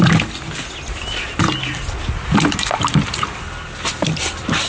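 Tomatoes and other whole vegetables dropped into water in an aluminium basin, splashing and plopping about six times in irregular succession.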